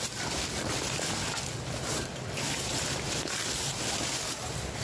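A person pushing fast through dense forest undergrowth: leaves, ferns and twigs brushing and scraping against the body and the camera in an uneven run of rustles and crackles.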